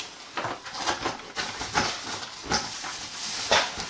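Cardboard box being opened and the plastic storage jug taken out: a string of irregular knocks and clatters over rustling, the sharpest knock near the end.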